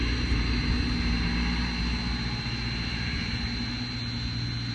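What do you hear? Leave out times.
Landini Mythos tractor's diesel engine running steadily while working a cultivator, its pitch drifting slightly.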